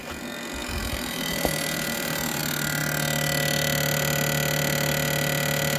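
Samsung NE58H9970WS induction cooktop's left-side module cooling fan running with a steady, really noisy whir under a low hum. It is the noisy one of the cooktop's fans, still to be fixed. It grows louder about one and a half seconds in and eases off near the end.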